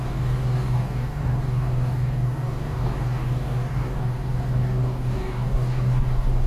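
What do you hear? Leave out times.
Traxxas K5 Blazer RC crawler driving, its electric motor and gearbox giving a steady hum with a faint whine that comes and goes.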